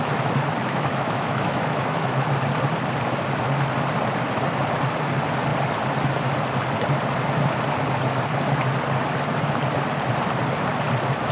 Château de Reinhardstein, Ovifat, Belgique - Ruisseau - Small river
small but powerful river.
Tech Note : Sony PCM-D100 internal microphones, wide position.
Liège, Wallonie, België / Belgique / Belgien